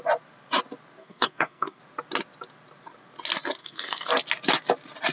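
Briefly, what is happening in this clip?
Plastic wrapping on a sealed trading card box and its pack crinkling and tearing as they are opened by hand, in two long bursts of dense crackling with scattered crackles before.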